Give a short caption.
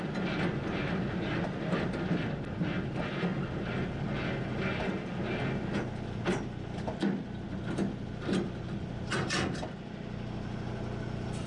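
2015 Freightliner Cascadia's diesel engine idling steadily while a semi-trailer's landing gear is cranked by hand.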